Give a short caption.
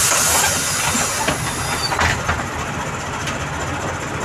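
Inside a Volzhanin-5270 city bus under way.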